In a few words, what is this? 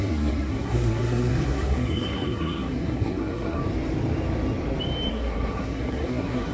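reversing alarm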